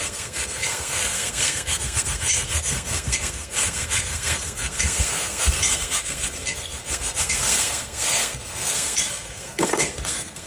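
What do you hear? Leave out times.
Pastel sticks scribbling and rubbing on sketchbook paper in many short, scratchy strokes.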